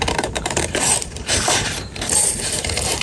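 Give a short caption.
Scissors cutting through a sheet of patterned paper: a run of faint, irregular snips with the paper rasping against the blades.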